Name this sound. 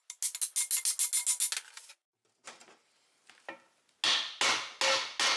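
hammer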